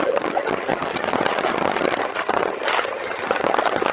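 Aerial firework shells bursting in quick succession: many sharp bangs over a continuous crackle, the loudest bang about two and a half seconds in.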